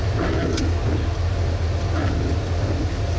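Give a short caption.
MAN LE280B 4x4 truck's diesel engine running steadily at highway speed, a deep drone.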